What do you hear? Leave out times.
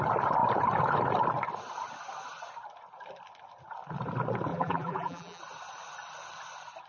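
Scuba diver breathing through a regulator underwater.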